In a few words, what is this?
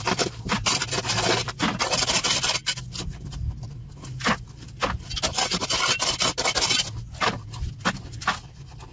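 digging gravel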